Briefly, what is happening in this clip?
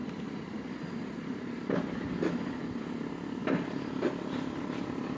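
Mountain coaster cart rolling along its steel rail track: a steady rumble with a few sharp clacks from the track now and then.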